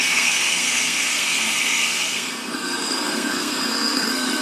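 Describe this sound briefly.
Steady hiss of an air-driven tool as locomotive boiler tubes are rolled into the flue sheet, heard through a TV speaker.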